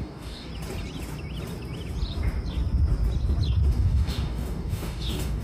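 A horse's hoofbeats on sand arena footing as it comes closer, over a low rumble. A bird gives short falling chirps over and over.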